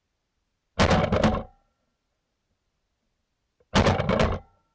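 Two shotgun shots about three seconds apart, each a sharp blast that dies away over under a second, picked up close by a camera mounted on the gun's barrel. A short tick near the end.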